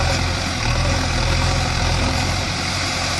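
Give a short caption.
JCB 3DX backhoe loader's diesel engine running under changing hydraulic load as the backhoe bucket works in the river, its note rising and falling.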